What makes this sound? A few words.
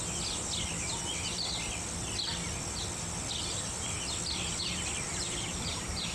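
birds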